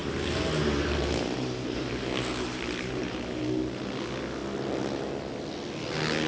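Speedway motorcycles' 500 cc single-cylinder engines racing at high revs on the last lap, the notes of several bikes overlapping and rising and falling as they go through the bends.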